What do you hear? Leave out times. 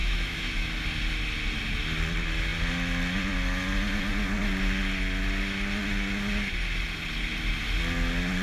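Dirt bike engine pulling hard up through the gears: the pitch climbs, drops at each shift, and climbs again, several times. Wind rushes loudly over the microphone throughout.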